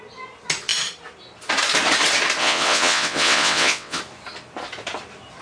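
Walnut pieces being handled and crumbled by hand: a dense crackling rattle for about two seconds, followed by a few lighter clicks as the pieces are scattered onto a plate.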